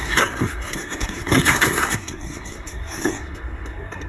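Handling noise from paper-wrapped soap bars and a cardboard box being moved: a few short rustles and knocks, the loudest a cluster about one and a half to two seconds in.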